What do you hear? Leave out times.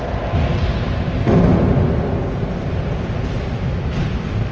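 Voices talking and calling out in an echoing sports hall, over the footfalls of a group of players jogging on the hall floor.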